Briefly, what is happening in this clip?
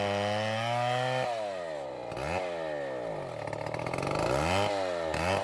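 Large two-stroke Stihl chainsaw cutting into a palm trunk, its engine running steadily under load with a slight waver in pitch.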